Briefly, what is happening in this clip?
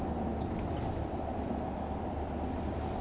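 SOR C 9.5 bus's diesel engine running under way, heard from inside the passenger cabin together with tyre and road noise. The low engine drone changes pitch a few times.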